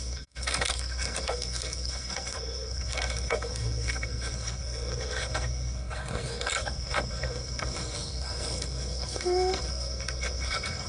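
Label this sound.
insects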